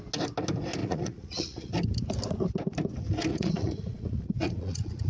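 Adjustable spanners (shifters) clinking and scraping on a brass hydraulic hose fitting as a hose tail is wound into it under hard hand pressure: many short irregular metal clicks over a low rumble.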